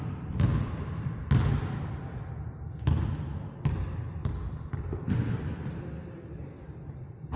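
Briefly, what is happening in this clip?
Basketball bouncing on a hardwood gym floor, about a dozen bounces at uneven spacing, each ringing out in the echo of the large hall.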